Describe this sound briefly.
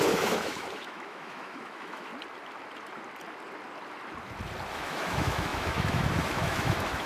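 River current flowing with a steady rush.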